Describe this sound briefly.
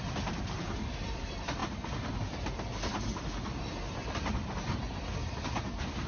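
Long freight train of boxcars rolling past close by: a steady rumble of steel wheels on rail, with repeated clacks as the wheels cross rail joints.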